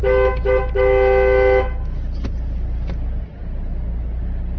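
Car horn honked with two short beeps and then one long beep, a two-tone horn sounding to announce arrival, over the steady low hum of the car's idling engine.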